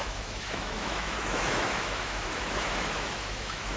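Sea waves washing on the shore: a steady rush of surf that swells slightly in the middle.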